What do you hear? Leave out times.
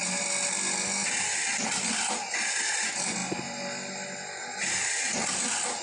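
Automatic cotton wick making machine running.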